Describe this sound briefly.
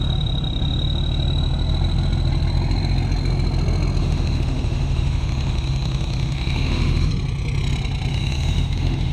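Heavy diesel engine running steadily with a low rumble, and a steady high-pitched whine over it.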